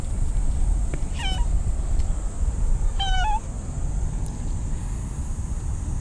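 Silver tabby cat meowing twice, two short calls about two seconds apart.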